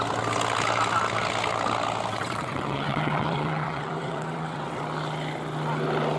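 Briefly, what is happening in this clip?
Polikarpov Po-2 biplane's five-cylinder radial engine and propeller droning as it passes low overhead and flies away; the engine note shifts in pitch several times.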